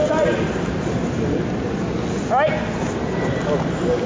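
Voices in a large gym hall: brief male speech in the first moment, with a short rising sound about two and a half seconds in.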